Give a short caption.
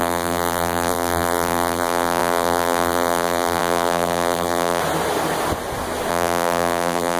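Greenhouse circulation fans running: a steady rush of moving air with a low motor hum underneath.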